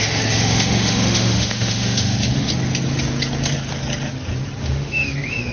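Off-road 4x4 truck's engine running hard and revving as it drives through a muddy stream crossing, with a fast run of sharp ticks in the first few seconds. A warbling whistle sounds near the end.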